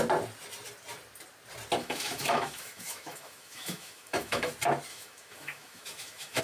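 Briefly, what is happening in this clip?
Wooden window sash handled and fitted into its wooden frame: a series of wooden knocks and scrapes.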